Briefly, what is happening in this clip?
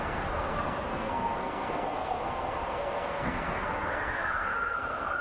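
Rider sliding down an enclosed plastic tube water slide: a loud, steady rush of water and body on the slide surface, echoing inside the tube.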